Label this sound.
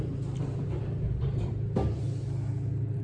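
elevator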